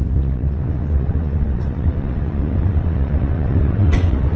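Low, steady rumble from the Beirut port explosion as its cloud rises, with a brief crackle about four seconds in.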